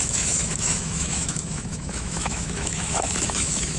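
Dry leaves and forest-floor litter rustling and crackling as a hand digs a mushroom out of the soil. The rustle is loudest right at the start, followed by scattered small snaps and crackles.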